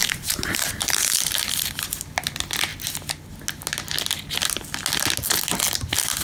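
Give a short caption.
Cellophane wrapper of a Panini Prizm basketball cello pack being torn open and crinkled in the hands.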